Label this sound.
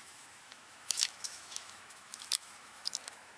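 footsteps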